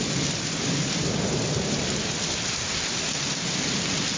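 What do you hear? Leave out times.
Steady heavy rain.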